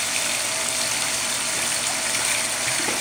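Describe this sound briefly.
Steady rush of water from a pool waterfall feature pouring into the pool, with a faint steady hum underneath.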